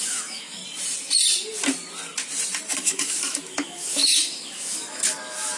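Kitchen knife cutting muskmelons over a plate: two short scraping swishes and a scatter of light clicks and taps of the blade and fruit on the plate. Birds chirp faintly in the background.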